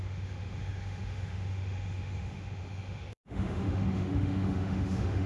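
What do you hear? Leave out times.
A steady low machine hum.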